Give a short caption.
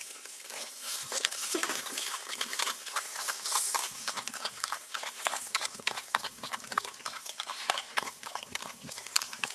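A dog lapping milk from a glass bowl: a quick, steady run of wet laps and slurps.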